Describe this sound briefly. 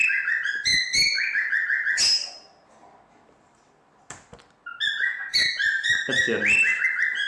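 Stylus squeaking across a tablet screen during handwriting.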